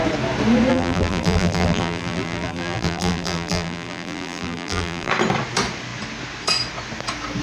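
Irregular light metallic clinks and knocks as tools and small engine parts, such as the cylinder head and a valve-seat ring, are handled on a metal workbench.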